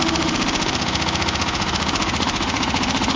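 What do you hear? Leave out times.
Armstrong Siddeley ASH1 single-cylinder air-cooled stationary engine running.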